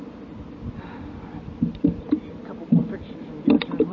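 A bass being landed into a boat: a few sharp knocks and thumps, the loudest about two and three seconds in, then a quick pair of knocks near the end.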